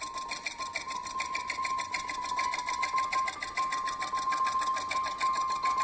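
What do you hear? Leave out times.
Slitting saw on a small milling machine cutting into a metal block.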